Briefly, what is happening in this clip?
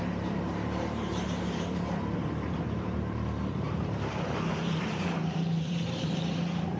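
Rental go-kart engine running at speed, heard from onboard the kart. Its note holds mostly steady, with small rises and dips, under a hiss of noise.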